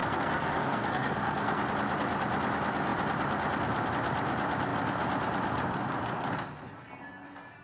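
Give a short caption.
Multi-needle computerized embroidery machine stitching at speed.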